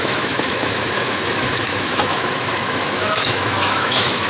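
Chicken liver and gizzard stew sizzling steadily as it simmers in sauce in a non-stick pan. A spatula stirs it and knocks against the pan a few times, loudest a little past the middle.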